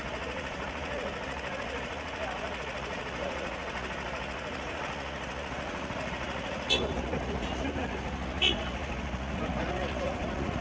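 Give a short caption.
Indistinct chatter of a gathered crowd over a steady low rumble.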